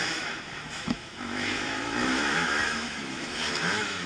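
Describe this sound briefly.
Dirt bike engine heard from a camera mounted on the bike while riding a motocross track, revving up and down over and over, its pitch rising with each acceleration and dropping away off the throttle.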